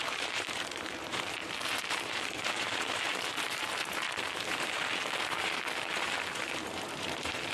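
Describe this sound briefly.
Bicycle tyres rolling over a gravel path: a steady crunching crackle of small stones under the wheels that swells louder and fades back several times.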